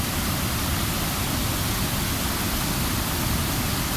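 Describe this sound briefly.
River water running high over a weir and churning through the rocks below it: a steady rushing noise.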